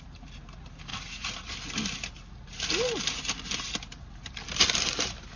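Steady low hum of a car idling, heard from inside the cabin, with short rustling noises about one, three and five seconds in and a brief voice sound about three seconds in.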